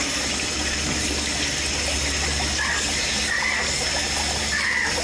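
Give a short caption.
Steady trickling water, with a few short high-pitched calls now and then.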